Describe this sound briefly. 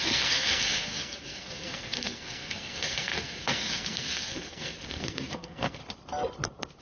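African elephants browsing at close range: leaves rustling and twigs snapping as they pull at branches.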